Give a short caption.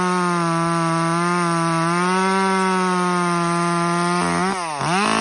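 Echo CS-2511T top-handle two-stroke chainsaw, with a muffler mod and advanced timing, running at full throttle while cutting through a dry birch round with a 3/8-pitch chain on a 12-inch bar.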